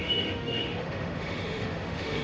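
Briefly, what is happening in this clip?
Steady roar of a busy street-side frying stall, deep-frying oil sizzling under constant traffic noise.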